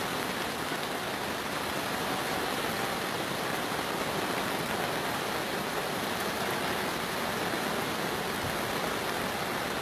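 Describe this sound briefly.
Heavy downpour: torrential rain falling in a steady, unbroken hiss.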